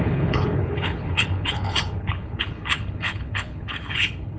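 Brake caliper piston compression tool being worked by hand at the caliper just after the piston has been pushed fully in: a run of sharp mechanical clicks, about three a second, over a steady low hum.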